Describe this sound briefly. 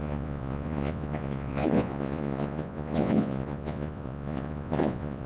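Riding noise of a Harley-Davidson Road King Special under way: steady engine and wind noise on an open-helmet microphone, with three brief louder bursts.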